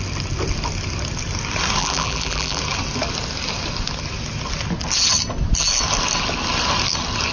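Spinning fishing reel being cranked, its gears and rotor ticking, with two short louder whirring bursts a little past the middle.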